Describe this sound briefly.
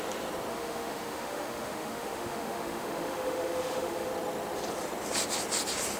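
Low, steady rumble of a distant diesel train approaching, with faint steady tones.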